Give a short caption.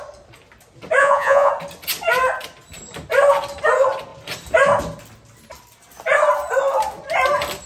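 Beagles barking in short, repeated calls, several in quick succession.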